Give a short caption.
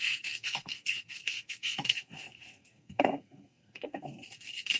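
Scissors cutting through pattern paper: runs of rasping snips, broken by several short pauses between cuts.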